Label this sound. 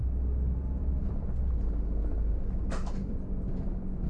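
bus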